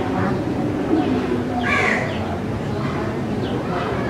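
A crow cawing twice, about two seconds apart, with a few faint high chirps from small birds between the caws.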